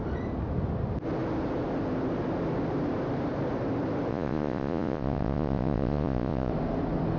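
Steady low rumble and hum of a passenger ferry under way, with a rush of noise over it; the sound shifts abruptly about half a second in and again about four and a half seconds in.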